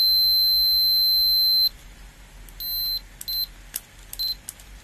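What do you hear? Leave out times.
Hioki 3244 card multimeter's continuity beeper sounding.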